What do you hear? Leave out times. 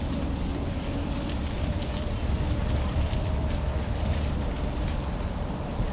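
Steady low rumble of outdoor city ambience, with wind on the microphone and distant traffic, and a faint hum running through it.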